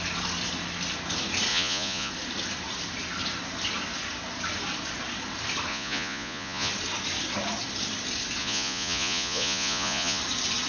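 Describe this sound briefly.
Mushrooms sizzling in a frying pan.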